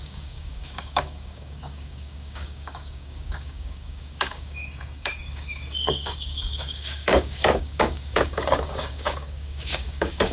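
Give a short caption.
Irregular clicks and knocks of a plastic car door trim panel being handled while its little white push-in retaining clips are fitted into their spots.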